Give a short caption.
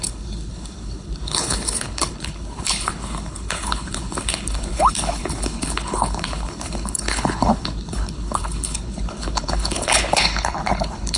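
A Maltese dog licking and chewing soft food from a plastic squeeze pouch, giving wet smacking and chewing clicks with some crinkling of the pouch.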